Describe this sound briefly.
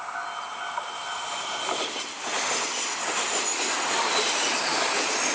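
JR West 381 series limited express electric train running past on curving track: wheel and rail noise with short high wheel squeals, heard over several successive passes with abrupt changes between them.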